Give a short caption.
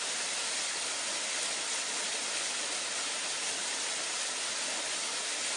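Small waterfall cascading over rock into a shallow pool: a steady, even rush of falling water, mostly hiss and splash with little deep rumble.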